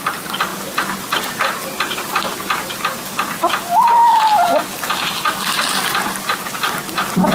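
Backyard hens foraging: one hen gives a single drawn-out call about three and a half seconds in, and low clucking starts near the end. Faint, rapid ticking clicks run underneath.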